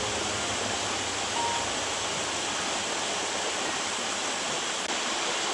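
Waterfall falling onto rock into a pool: a steady, even rush of water.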